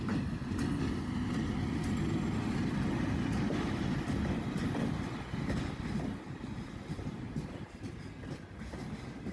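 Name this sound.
freight train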